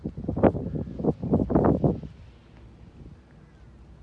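Wind gusting against a phone microphone in loud, irregular rumbles for about two seconds, then dropping to a faint steady background.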